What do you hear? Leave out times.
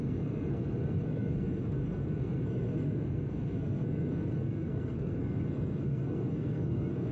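Jet airliner cabin noise beside a wing-mounted turbofan engine: a loud, steady drone of engine and airflow, with a faint high whine held at one pitch.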